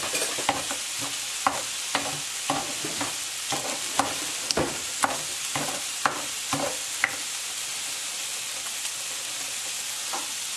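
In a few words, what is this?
mortar and pestle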